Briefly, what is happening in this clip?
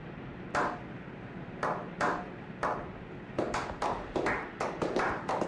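Slow clap by a small group of men.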